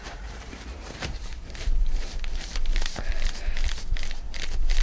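A cloth towel rustling and rubbing over paper as it presses a freshly glued paper piece down flat. The rubbing starts about two seconds in, after a quieter start.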